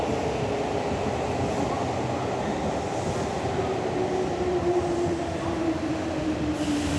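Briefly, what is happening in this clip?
Nankai 'Southern' electric train, 7100-series and 10000-series cars, running past close by. There is a steady rumble of wheels on rail and a motor whine that slowly falls in pitch.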